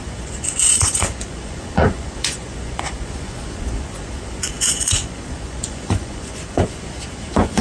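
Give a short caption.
Scissors snipping through thick 4 mm cotton macrame cord: a handful of separate sharp snips.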